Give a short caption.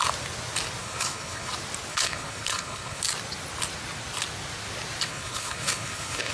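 Close-up mouth sounds of a person eating chicken.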